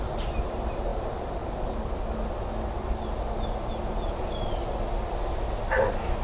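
Outdoor garden ambience: a steady low rumble, with faint high chirps repeating about once a second and a short quick run of small bird chirps in the middle.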